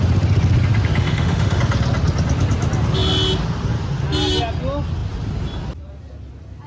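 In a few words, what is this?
road traffic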